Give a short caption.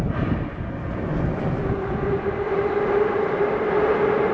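Metro train's electric traction motors whining, a steady tone that rises slowly over a low rumble, echoing in the vaulted station hall.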